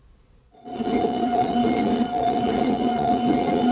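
Dental-lab milling machine running: a steady motor whine holding two constant notes over a continuous hiss, starting about three-quarters of a second in.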